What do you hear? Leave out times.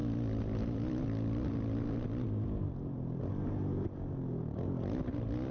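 Motocross bike engine, heard onboard, revving up and dropping back as the rider works the throttle around the dirt track.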